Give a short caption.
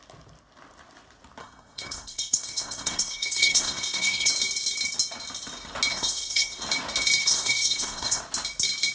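Drainage stones poured through a funnel into a large glass terrarium bottle, clicking and clinking against the glass. For most of the time there is only bag rustling and a light trickle.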